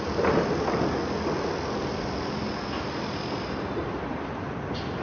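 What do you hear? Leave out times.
Construction site din.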